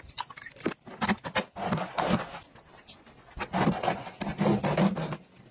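A blade slitting packing tape on a cardboard box with a short loud rasp at the start, then a run of irregular swishing and scraping strokes from a flat mop pushed over a tiled floor and worked in its bucket. One more loud scrape comes near the end.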